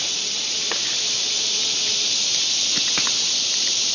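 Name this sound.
insects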